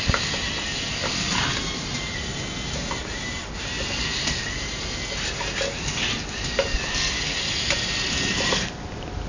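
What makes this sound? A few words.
toy car motor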